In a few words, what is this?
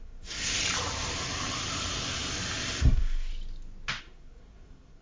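water tap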